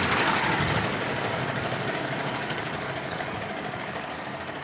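A motor vehicle's engine running with a fast, even pulse, growing steadily fainter.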